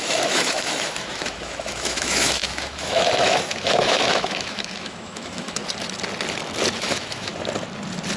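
Dry leaf litter rustling and crackling as mushrooms are picked from among the leaves, with a sharper crack about four seconds in.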